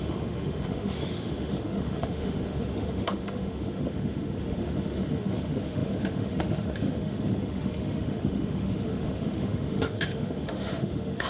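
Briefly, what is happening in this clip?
Cooking sounds at a stove: a few light knocks and clinks of pots and lids.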